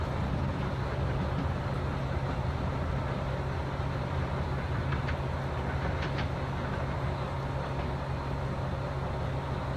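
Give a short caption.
Steady low mechanical hum over an even background noise, holding level throughout.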